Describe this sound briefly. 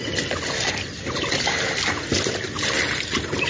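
Irregular splashing and sloshing of shallow muddy water as bare feet and hands move through a flooded rice field after a catfish.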